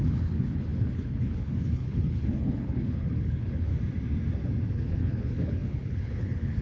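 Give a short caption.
Freight train cars rolling past, a steady low rumble of steel wheels on rail.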